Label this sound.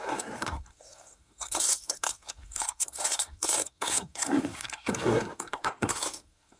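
canning jar lids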